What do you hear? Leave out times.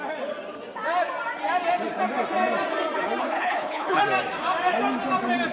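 Many voices talking over one another at once in a large hall, with no single speaker standing out.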